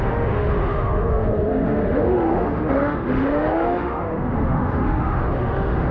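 Drift cars on a parking-lot course, their engines revving up and falling back again and again, with tires skidding. A low wind rumble on the microphone lies under it.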